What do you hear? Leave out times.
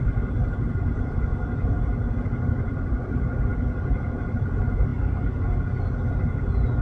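Steady low background rumble with a faint hum running under it.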